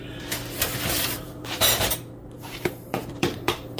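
Pizza dough being handled on a flour-dusted wooden cutting board: one loud knock about halfway through as the dough ball is set down on the board, then a quick run of light knocks as the hands press and shape it.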